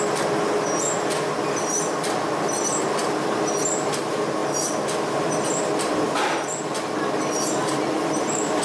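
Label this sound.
factory machinery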